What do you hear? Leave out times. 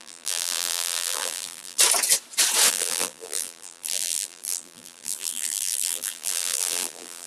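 Crumpled brown kraft packing paper crackling and rustling loudly as it is pulled out of a cardboard shipping box and handled, in irregular bursts.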